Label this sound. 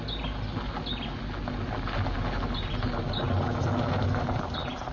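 car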